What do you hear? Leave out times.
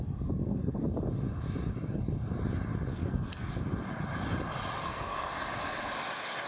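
JetCat Titan model gas-turbine engine of a radio-controlled F-22 Raptor jet, whining at high power as the jet takes off and flies over the field.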